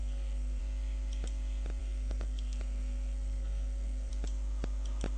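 Computer mouse button clicking several times, single sharp clicks spread out from about one and a half seconds in, as colours are picked and fills are applied in a paint program. A steady low electrical hum runs underneath.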